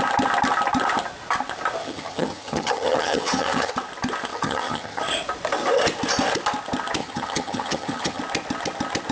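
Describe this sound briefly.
Small single-cylinder BSA slanted-cylinder stationary engine running in a rapid, even firing beat.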